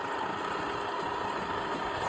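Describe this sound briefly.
A small electric motor running with a whine.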